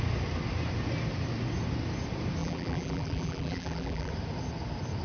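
Low rumble of a passing motor vehicle, slowly fading away. Faint high chirps repeat about three times a second over it from about two seconds in.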